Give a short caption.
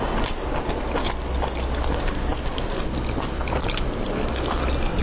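A person biting into and chewing soft dumplings, close to a clip-on microphone: wet mouth sounds with sharp clicks scattered throughout.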